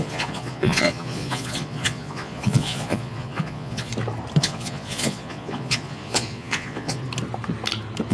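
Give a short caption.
Two people eating rice and chicken curry with their hands: chewing, with many short, irregular clicks and smacks, and fingers working the food on steel plates.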